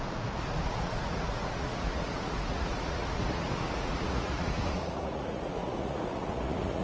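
Steady rush of a brook's water cascading over rocks, with low wind rumble on the microphone underneath; the higher hiss thins out about four and a half seconds in.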